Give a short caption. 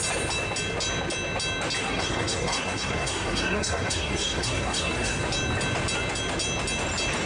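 Western Cullen Hayes mechanical crossing bell ringing in rapid, steady strokes at an active level crossing, over the rumble and wheel clatter of freight tank cars and covered hopper cars rolling past.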